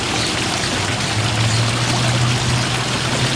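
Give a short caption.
Water running and trickling steadily into a backyard garden pond.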